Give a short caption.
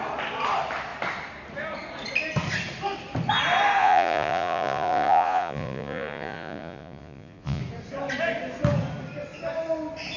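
Volleyball being struck by hands and forearms in play.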